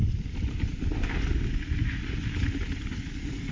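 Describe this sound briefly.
Mountain bike riding down a rocky dirt trail: a steady low rumble of tyres and rushing air, with scattered clicks and rattles from the bike and loose stones.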